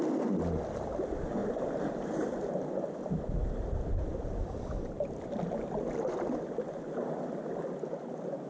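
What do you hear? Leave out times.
Sea water sloshing and lapping against the harbour edge, a continuous irregular splashing.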